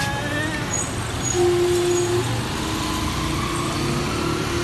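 Street traffic: a steady low rumble of car and motorbike engines, with a few faint held tones, one about one and a half seconds in.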